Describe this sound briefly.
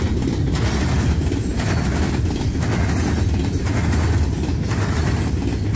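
Freight cars of a CSX train rolling past close by.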